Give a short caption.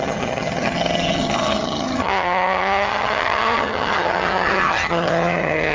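Rally car engines revving hard on a gravel stage, the pitch climbing and dropping again and again through gear changes as the cars pass.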